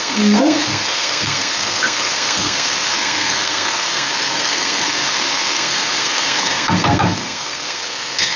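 Liver strips and sliced peppers sizzling in a frying pan: an even, steady hiss. A few sharp clicks come about six and a half seconds in, and one more near the end.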